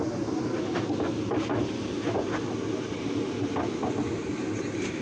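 Long metal slotted ladle knocking and clinking against an iron kadhai of frying puris, several scattered strikes in the first half and one about three and a half seconds in, over a steady low rumble.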